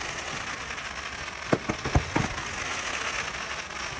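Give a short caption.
Fireworks display: a rapid, irregular series of sharp bangs and cracks over a continuous crackling hiss, with heavier low booms several times.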